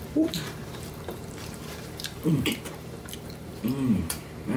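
People chewing and biting into a toasted sandwich and pizza close to the microphone, with wet mouth clicks, broken by a few brief vocal sounds such as hums.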